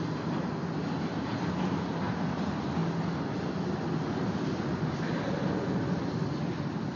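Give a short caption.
Children's mini caterpillar train running steadily, a continuous rumble of its drive and wheels heard from on board.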